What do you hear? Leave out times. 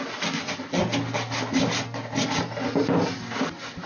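Close-up scrubbing and wiping on the cast-iron body of a Stanley No. 1 hand plane: a small brush.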